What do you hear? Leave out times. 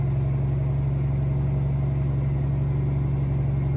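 A vehicle engine running loud and close, a steady low drone that holds one pitch throughout.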